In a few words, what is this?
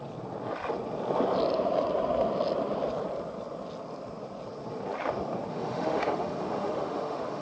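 skateboard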